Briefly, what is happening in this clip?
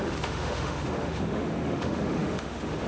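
Ride-on drum roller's engine running steadily as the roller drives back and forth, compacting fresh asphalt.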